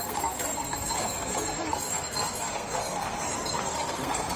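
Several horses' hooves clopping irregularly on a paved street as a mounted column walks past, over crowd chatter.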